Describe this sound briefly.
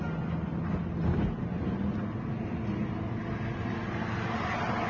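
Car cabin noise while driving: a steady rumble of road and wind noise.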